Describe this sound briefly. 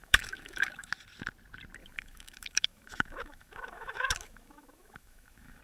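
Water gurgling and bubbling around an underwater camera as it is drawn up through the lake, with scattered clicks and knocks.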